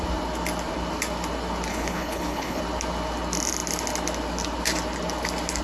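Trading cards and booster-pack packaging being handled: scattered small clicks and a brief crinkle about three and a half seconds in, over a steady low hum.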